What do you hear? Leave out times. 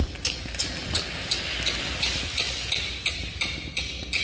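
Rhythmic knocking and rustling from a person's body jerking in a convulsive seizure.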